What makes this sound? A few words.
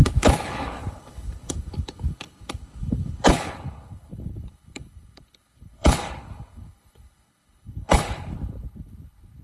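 gunshot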